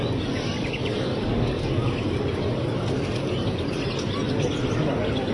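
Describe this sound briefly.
Many caged canaries chirping and singing at once, a dense scatter of short high chirps over a steady background din.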